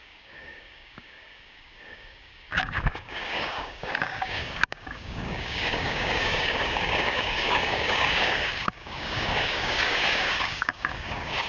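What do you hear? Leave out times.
Skis scraping and carving down a steep slope of soft spring snow.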